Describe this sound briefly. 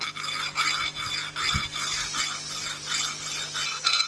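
A round file rasping back and forth inside the eye of a steel tomahawk head (Cold Steel Trail Hawk), taking off the sharp burrs.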